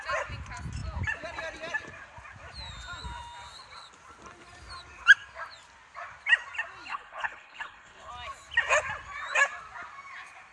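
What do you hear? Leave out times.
Dogs yipping and barking excitedly in many short, high calls.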